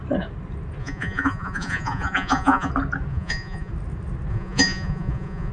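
Paintbrush rinsed in a glass water jar: a run of light clinks of the brush against the glass with a little water movement, then two single clinks.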